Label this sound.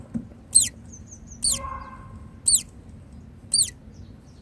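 nestling bird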